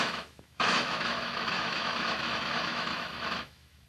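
Military side drum struck with two sticks: one short stroke, then about a second in a sustained drum roll of nearly three seconds that cuts off sharply.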